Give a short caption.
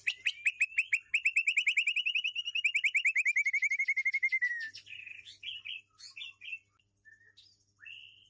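Female white-rumped shama calling.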